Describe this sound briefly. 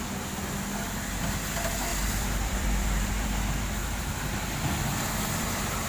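Road traffic on a wet road, with steady tyre noise.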